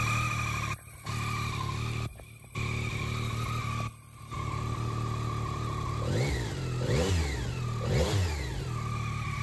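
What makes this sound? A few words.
motorcycle engine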